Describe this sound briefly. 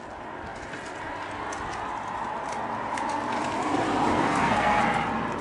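A passing road vehicle.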